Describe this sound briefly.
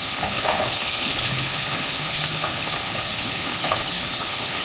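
Diced onion hitting hot olive oil with sliced garlic in a frying pan.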